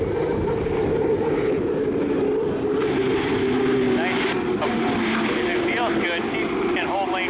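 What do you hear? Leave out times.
U-5 Graham Trucking unlimited hydroplane's turbine engine running at speed on the water.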